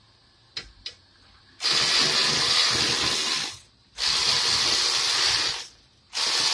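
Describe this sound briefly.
3/8-inch drive power ratchet with a deep 15 mm socket running in four spells, spinning out the 15 mm bolts of a brake caliper bracket; the first spell trails off and the last is short.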